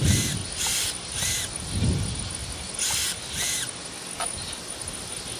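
Model helicopter's servos whirring as they are swung back and forth, in short bursts that rise and fall in pitch about every half second, with a pause in the middle. They move smoothly, a sign the servos are working after years in storage.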